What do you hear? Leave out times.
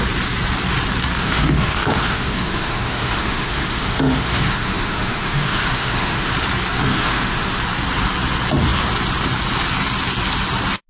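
Shredded cabbage and carrot sizzling in a hot pan as they are stir-fried.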